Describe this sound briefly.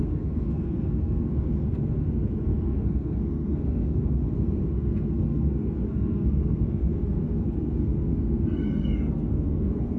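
Steady low cabin rumble inside a Boeing 737-700 parked at the gate before pushback.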